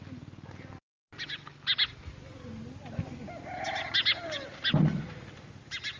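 Short high-pitched animal calls: a handful of chirps, some in quick pairs, from about one and a half seconds in to six and a half, with one call sliding steeply down in pitch about four and a half seconds in.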